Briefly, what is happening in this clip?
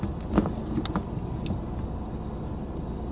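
Steady low rumble of a vehicle's running noise.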